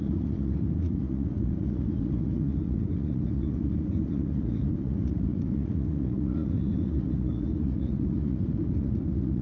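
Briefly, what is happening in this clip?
Steady low drone of a jet airliner's engines and rushing air, heard from inside the passenger cabin as it climbs after takeoff.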